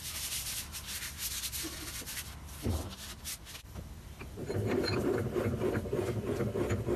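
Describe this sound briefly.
Hand handling of a restored Wilton bullet vise.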